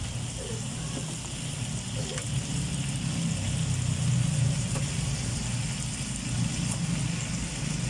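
A low engine-like hum that swells a little around the middle, over faint sizzling and the occasional scrape and tap of a wooden spatula stirring chicken gizzards in a frying pan.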